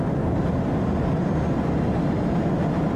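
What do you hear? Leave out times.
Electric motorcycle accelerating flat out.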